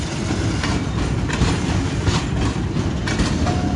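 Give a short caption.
Railway oil tank wagons rolling past close by: a steady rumble from the steel wheels on the rails, with frequent sharp clicks as the wheels cross the rail joints.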